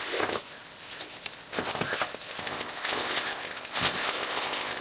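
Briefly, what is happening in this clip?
Plastic wrap and packing sheets crinkling and rustling as they are handled and pulled out of a cardboard box.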